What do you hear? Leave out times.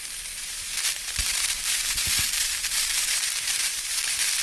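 Steady crackling static hiss, mostly high-pitched, with a couple of faint low knocks.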